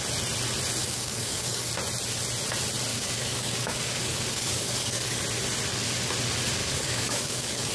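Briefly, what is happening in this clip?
Sliced mushrooms, spinach, bell peppers and onion sizzling steadily in oil in a frying pan as they are stirred with a wooden spoon, with occasional short taps and scrapes of the spoon against the pan.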